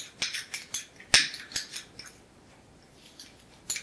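A lemon being zested by hand: a quick run of short scraping strokes of a zester against the peel, which stop a little after two seconds in.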